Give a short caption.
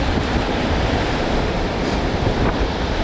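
Rough sea surf breaking and washing against the rocks below, with wind buffeting the microphone: a steady, loud rush of noise, heaviest in the low end.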